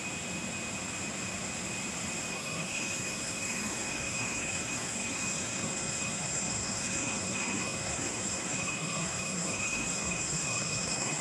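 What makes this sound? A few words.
aircraft APU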